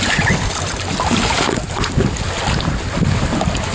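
Wind buffeting the microphone and water rushing and splashing along the hull of a Bembridge Redwing keelboat under sail, with a few sharp knocks about halfway through and again near the end.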